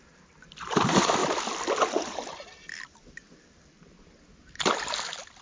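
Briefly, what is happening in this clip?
A big hooked bowfin thrashing and splashing at the surface beside the boat while it fights the line. The splashing comes in three bursts.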